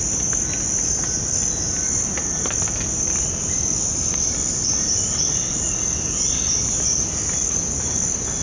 Tauary, Amazonas - Zogzog monkey yelling in the Amazonian Rainforest
In the surroundings of the small village of Tauary (close to Tefé, Amazonas) some zogzog monkey are yelling in the trees.
ORTF Setup Schoeps CCM4 x 2
Recorder Sound Devices 833
GPS: -03.655211, -64.938757
Ref: BR-200215T12